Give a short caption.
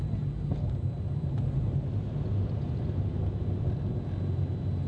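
Cabin noise of an ATR 42-500's turboprop engines and propellers during landing and the roll-out: a loud, steady low drone with faint thin high tones above it.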